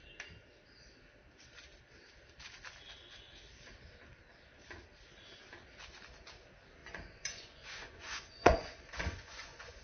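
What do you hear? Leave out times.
Steel spoon scraping and tapping on a paratha and the iron tawa while spreading ghee, with scattered clinks.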